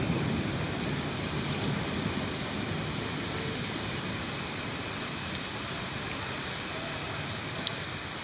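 Heavy rain falling steadily as an even hiss, with one sharp click about seven and a half seconds in.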